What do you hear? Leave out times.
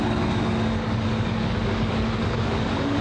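Heavy diesel engine of a large mobile crane running steadily.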